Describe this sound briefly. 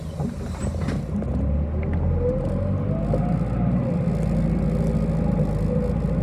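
A bus riding along: steady engine and road rumble.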